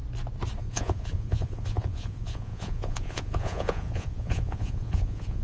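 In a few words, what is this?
shoe shining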